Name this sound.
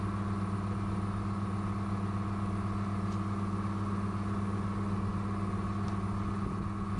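air gun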